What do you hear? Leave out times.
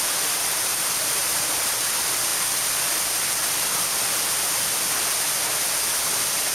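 Small waterfall inside a mine tunnel: thin streams of water falling down a rock face and splashing, a steady hiss with no pauses.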